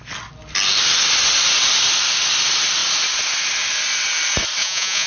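Angle grinder with a cutting disc slicing through a steel motorbike brake disc: a steady, loud hissing grind that comes in abruptly about a second in, after a few faint handling clicks.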